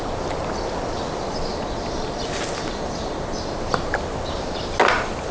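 A wooden xiangqi piece is set down on the wooden board with one sharp clack about five seconds in, over faint birdsong in the background.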